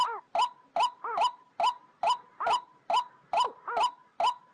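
Watercock calling: a steady series of short, hollow, loud notes, about two a second. Each note starts sharply and its pitch rises and falls.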